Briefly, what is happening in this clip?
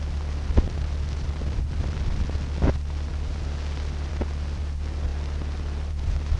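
Background noise of an old recording's soundtrack.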